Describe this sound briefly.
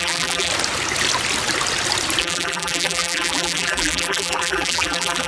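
Shallow creek at low flow trickling steadily over gravel and stones.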